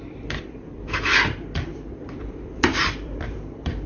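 Knife slicing raw chicken breast into long strips on a cutting board: a few drawn cuts at irregular intervals, some with a light knock of the blade on the board.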